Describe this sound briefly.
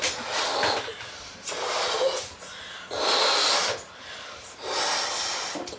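Party balloons being blown up by mouth.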